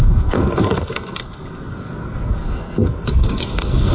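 A handful of sharp metallic knocks and clinks, a few near the start and more about three seconds in, as a rusty iron find pulled up on a fishing magnet is handled, over a steady low rumble.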